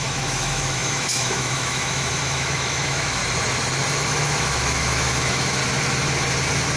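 Diesel railcar engine heard from inside the car, running with a steady low hum that slowly grows louder as the train pulls away from the station. A steady higher whine joins near the end.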